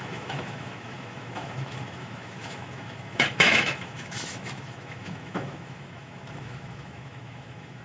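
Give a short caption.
Pork pieces simmering and sizzling in a nonstick pan, with a few clatters and knocks of the glass lid coming off and a wooden spatula striking the pan while stirring.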